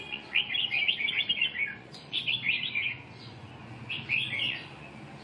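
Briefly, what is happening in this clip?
Red-whiskered bulbuls singing in their cages, several birds giving short, rapid phrases of chirping notes in repeated bursts.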